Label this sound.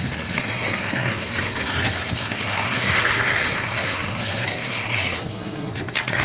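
toy car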